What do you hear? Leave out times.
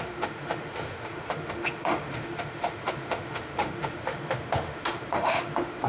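Chef's knife chopping fresh red chillies on a plastic cutting board.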